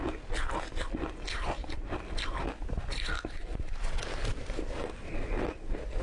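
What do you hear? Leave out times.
Shaved ice being bitten and chewed, a dense run of crisp crunches one after another.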